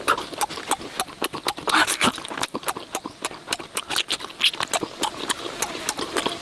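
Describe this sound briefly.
Close-up eating sounds of a person biting and sucking on rock-roasted squid.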